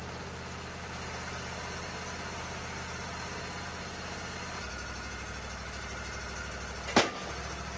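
Portable bandsaw sawmill's engine idling steadily while no cut is being made. Its note changes about four and a half seconds in, and a single sharp knock about six and a half seconds in is the loudest sound.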